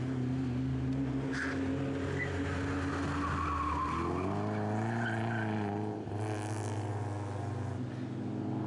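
Two classic BMW rally cars driven hard through a tight bend one after the other, first an E30 M3, then a BMW 2002, engines at high revs; about four seconds in the engine note changes and the pitch climbs as the second car accelerates out. Some tyre squeal in the middle.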